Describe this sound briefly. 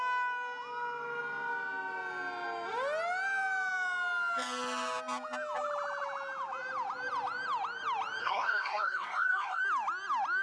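Several fire truck sirens sounding together as the apparatus pass.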